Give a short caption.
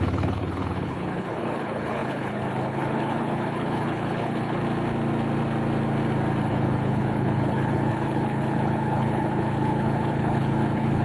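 ATV engine running as the quad rides along, a steady drone.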